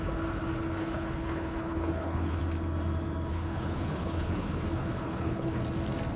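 A steady low drone: a held mid-pitched tone over a low rumble that swells somewhat in the middle, with no speech.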